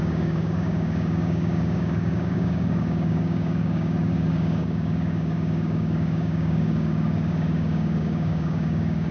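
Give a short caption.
Wakesurf boat's inboard engine running steadily under load, a constant low drone, with the churning wake rushing behind the boat.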